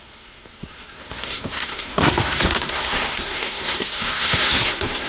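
A heavy whitetail buck carcass being heaved and dragged onto cardboard in a vehicle's cargo bed: a thump about two seconds in, then scraping, rustling and shuffling as the body is pulled into place.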